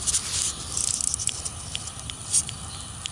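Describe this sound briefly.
Scattered light ticks and clicks over a faint outdoor background hiss, with no insect buzz.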